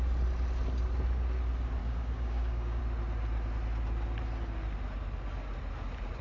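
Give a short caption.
Heavy diesel earthmoving machinery running hard, a deep steady engine drone whose note shifts up and down a few times.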